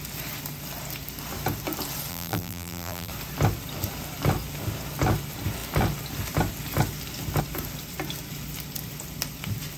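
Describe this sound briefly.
Green garlic and egg jijimi sizzling in oil in a frying pan, with a wooden spatula tapping and scraping against the pan.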